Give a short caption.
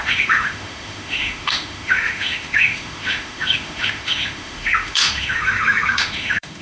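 Budgerigar chattering.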